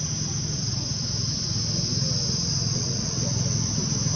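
Steady outdoor drone of insects, high-pitched and unbroken, over a low steady engine hum, with faint distant voices.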